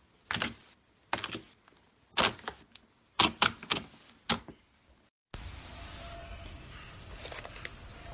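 Fingertips poking into soft pale blue slime, trapped air popping out in a series of sharp, crisp pops. A little over halfway through the pops stop, and a steady hiss with a low hum takes over, with only faint handling sounds.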